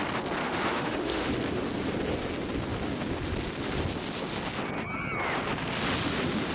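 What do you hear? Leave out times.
Loud, steady rush of wind over a head-mounted camera's microphone as a rider goes through a Bolliger & Mabillard wing coaster's course at speed.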